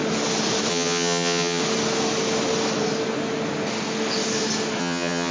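Foundry machinery running with a steady hum, with a rushing hiss for a couple of seconds near the start and a few light clicks later on.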